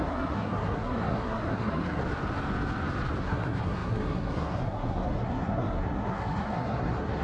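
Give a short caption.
Bomber-class stock car's engine at racing speed, heard from the hood: loud and continuous, its pitch rising and falling several times as the car accelerates down the straights and lifts off for the turns.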